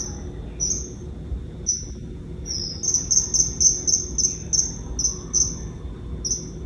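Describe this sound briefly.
Common kingfisher calling.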